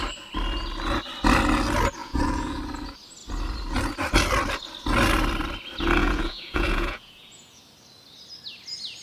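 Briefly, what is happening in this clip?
Asiatic black bear calling in short, loud, repeated roars, in two bouts, with a bird chirping rapidly in the gap between them.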